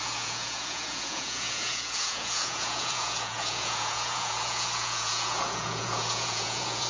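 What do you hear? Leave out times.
Pressure washer spraying a high-pressure jet of water onto a jet ski's fibreglass hull and seat: a steady hiss of spray over a steady low hum.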